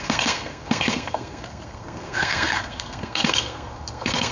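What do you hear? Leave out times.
Irregular crunching and rustling of quick steps through dry brush.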